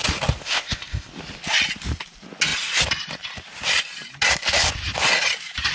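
Snow shovel scraping and cutting snow from the ceiling and walls of a snow cave, in a string of irregular strokes of uneven loudness.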